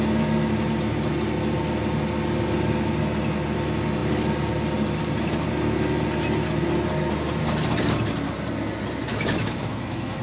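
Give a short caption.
Case 125 tractor engine running steadily under load, pulling a 44-disc harrow through the soil.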